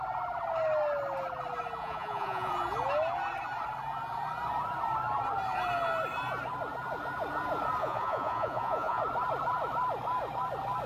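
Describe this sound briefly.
Several police car sirens sounding at once and overlapping.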